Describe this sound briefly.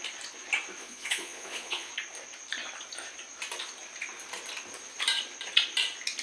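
Eating sounds from several people at a table: chewing and lip smacks, with fingers tearing roti and scraping steel plates, heard as irregular short wet clicks and smacks.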